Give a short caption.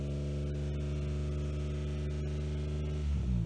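Saab 900 V6 engine revved.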